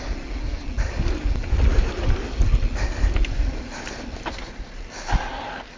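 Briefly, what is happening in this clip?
Riding a Yeti SB6c carbon full-suspension mountain bike down a dirt singletrack: wind buffeting the camera microphone over the tyres rolling on dirt, with scattered clicks and rattles from the bike.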